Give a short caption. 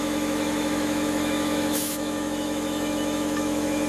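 Ceramic-bearing spindle of a 5.0 Robotics Model 8 CNC router milling 20 mm C250 aluminium plate with an end mill: a steady high spindle whine over the hiss and chatter of the cut.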